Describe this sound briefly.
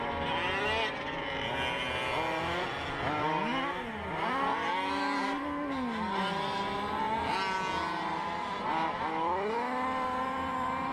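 Several 1/5-scale gas-powered RC trucks, Losi 5IVE-T class, racing together, their small two-stroke engines revving up and easing off over and over, the overlapping whines rising and falling as they accelerate and slow for the turns.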